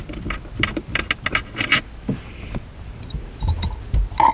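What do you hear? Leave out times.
Irregular metallic clinks and taps of a 10 mm wrench working the instrument-binnacle bolts under a car's dashboard.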